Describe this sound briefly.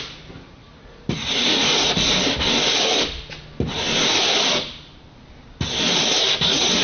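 Hand block-sanding of body filler on a fiberglass car fender: sandpaper rasping back and forth in strokes.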